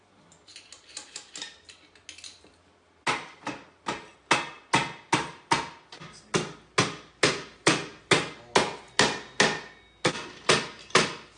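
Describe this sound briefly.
Hammer pounding on a Peerless 2300 transaxle case to drive the two case halves together over their dowels until it seats. A few light taps.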